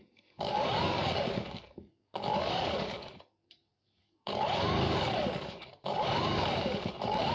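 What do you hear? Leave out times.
Electric sewing machine stitching in about six bursts, its motor speeding up and slowing down within each burst.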